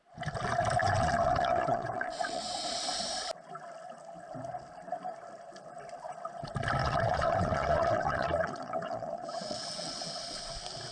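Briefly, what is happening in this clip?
Scuba regulator breathing heard underwater.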